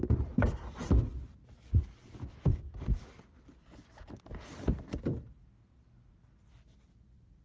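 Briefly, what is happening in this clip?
Handling noise as a cardboard product box is turned over and moved: rustling and scraping with a series of sharp knocks.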